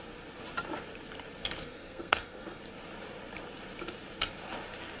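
A few faint, scattered clicks over quiet room tone, the sharpest a little over two seconds in.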